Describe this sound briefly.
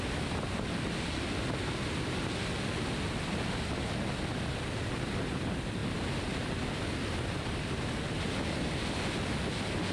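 Steady rush of wind and road noise from a car driving at highway speed, with heavy wind noise on the microphone.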